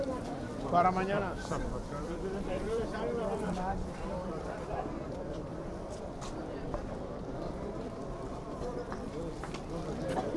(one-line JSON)
{"title": "Mercat dels Encants Vells", "date": "2011-02-11 12:03:00", "description": "Emblematic open-market of junk, old-kind objects and clothes.", "latitude": "41.40", "longitude": "2.19", "altitude": "15", "timezone": "Europe/Madrid"}